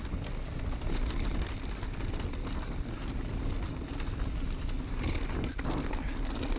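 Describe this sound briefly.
Mountain bike ridden fast on dirt singletrack: tyres running over packed dirt and stones, with frequent clicks and rattles from the bike, under wind buffeting the helmet or handlebar camera's microphone.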